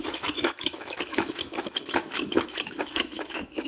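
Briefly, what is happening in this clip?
Close-miked eating of pork-offal soup with rice and sundae (Korean blood sausage): steady, irregular chewing with many wet mouth clicks and smacks.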